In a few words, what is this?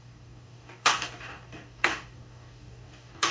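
candy wafers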